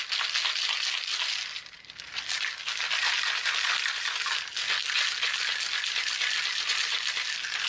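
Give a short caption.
Stainless steel cocktail shaker shaken hard to mix a cocktail, its contents rattling inside in a fast, dense clatter.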